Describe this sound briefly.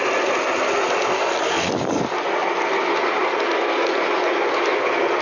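Steady clattering rattle of an LGB garden-scale model train's wheels and gearing rolling over the track, picked up from on board the moving car.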